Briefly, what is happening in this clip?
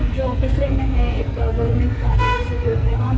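Background ambience: a steady low rumble with faint voices of people talking nearby.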